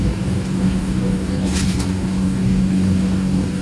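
A steady low mechanical hum holding one pitch, with a brief hiss about two seconds in.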